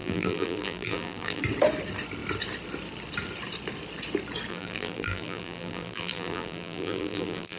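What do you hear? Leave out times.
Eating sounds: a metal fork clinking and scraping on a plate of macaroni and cheese, with soft chewing between. Scattered sharp clicks throughout.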